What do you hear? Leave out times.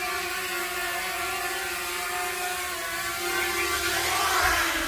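Small quadcopter drone's propellers whirring in a steady high hum, the DJI Mavic Mini.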